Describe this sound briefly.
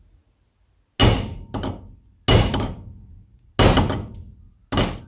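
Hammer blows on a steel drift, driving a small steel pinion gear down onto its shaft in a cast-iron hand-grinder housing. One light tap.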